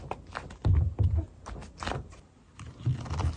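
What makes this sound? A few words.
handling noises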